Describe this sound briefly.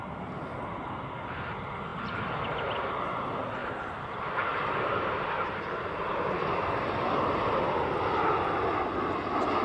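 Virgin Australia Boeing 737-800 on final approach with gear down, its CFM56-7B jet engines whining and rumbling as it flies past.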